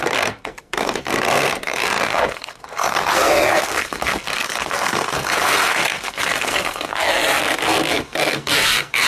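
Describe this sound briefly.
Clear plastic protective film rustling and crinkling in irregular loud bursts as it is peeled off a car's window frame and bunched up by hand.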